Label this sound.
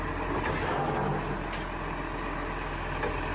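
garbage truck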